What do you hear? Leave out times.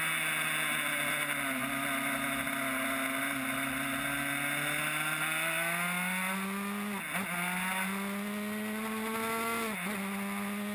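Yamaha YZ85 single-cylinder two-stroke engine in a Honda RS125 race bike, revving hard through the gears. The pitch climbs with a brief dip at each of three quick upshifts, drops off with downshift blips as the bike slows.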